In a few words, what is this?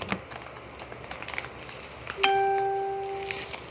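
chime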